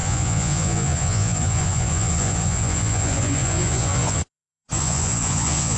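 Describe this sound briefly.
Outdoor ambience.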